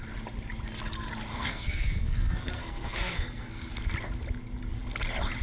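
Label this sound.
waves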